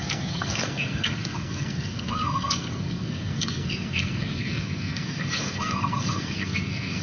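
Wild birds chirping, with a short warbled call twice, over a steady low background hum.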